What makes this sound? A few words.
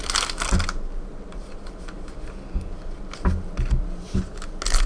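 card pack wrapper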